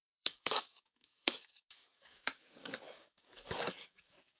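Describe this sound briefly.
Cardboard box and foam packing being opened and handled: scattered short scrapes, rustles and taps of cardboard, with a few sharp snaps.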